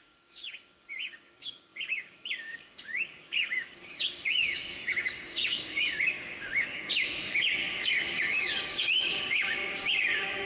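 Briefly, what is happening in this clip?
A chime's ring fading away.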